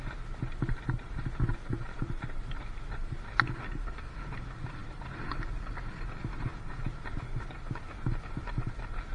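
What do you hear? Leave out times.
Runners' footsteps on wet tarmac, an irregular patter of short knocks, over the steady low rumble of a bicycle rolling close behind them.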